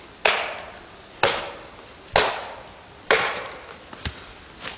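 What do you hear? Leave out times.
Wooden pegs being driven into holes in a log with hammer blows, sharp woody knocks.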